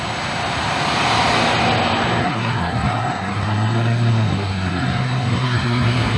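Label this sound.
car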